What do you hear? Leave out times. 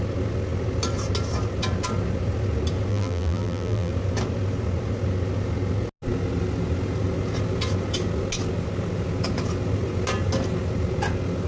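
A steady low machine hum.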